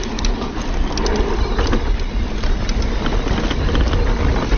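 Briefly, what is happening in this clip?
Mountain bike ridden fast down a dirt jumpline: a steady rushing noise of wind and tyres, heaviest in the low end.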